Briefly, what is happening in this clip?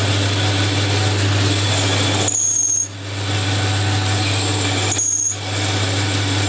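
Boxford lathe running with a cutting tool turning a metal bar: a steady motor hum with an on-and-off whine from the cut.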